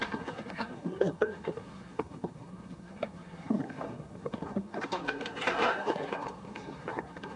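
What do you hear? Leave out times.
Running water with a steady hum under it.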